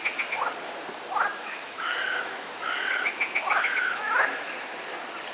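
Frogs croaking: rapid rattling call trains and short croaks, several overlapping, repeated throughout.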